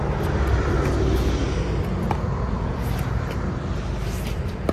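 Pickleball paddles hitting the ball during a rally: a few sharp pops spaced a second or more apart, over a steady low rumble.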